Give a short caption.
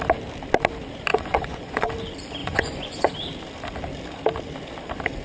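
Road bicycle riding up a paved climb, picked up by a handlebar-mounted camera.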